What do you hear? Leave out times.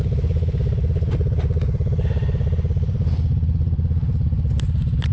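A small engine idling steadily, with a few light clicks.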